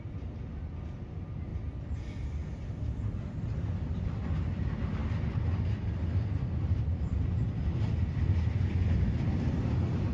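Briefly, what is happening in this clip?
Railway train running past on the track, a continuous loud running noise with wheels clicking over the rail joints.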